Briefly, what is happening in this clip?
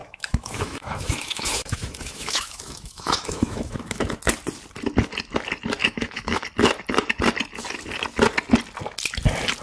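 Close-miked chewing and biting of fried chicken: a dense, irregular stream of wet smacks and crunchy clicks, with louder bites now and then.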